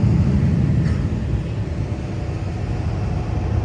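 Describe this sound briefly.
Jet aircraft taking off on afterburner out of sight.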